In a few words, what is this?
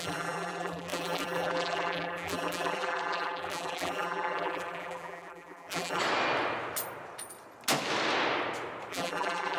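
rifle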